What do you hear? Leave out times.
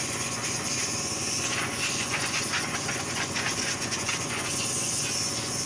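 Spray gun hissing as silver chrome solution is sprayed onto a steel wheel, the hiss swelling and easing, over the steady hum of a motor-driven compressor.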